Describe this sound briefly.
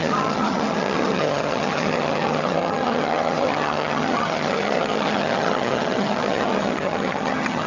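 Several stock car engines running and revving as the cars lap a dirt oval, their pitches rising and falling and overlapping, with voices mixed in.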